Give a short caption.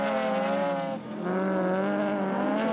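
Engines of rallycross race cars racing close together, revving hard and shifting through the gears, their pitch climbing and dropping again and again.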